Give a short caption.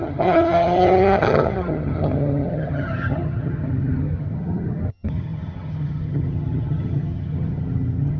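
Racing car engines on a circuit. An open-cockpit sports prototype accelerates out of a corner, its engine note climbing in steps through quick upshifts. After a brief dropout, several cars lap the track, their engine notes rising and falling as they approach and pass.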